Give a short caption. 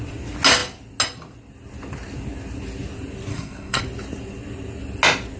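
A metal spoon and cookware clinking and knocking against a frying pan and dishes. The sharp clicks come in scattered clusters.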